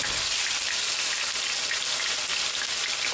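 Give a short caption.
Seasoned chicken breasts sizzling and crackling in hot olive oil in a skillet.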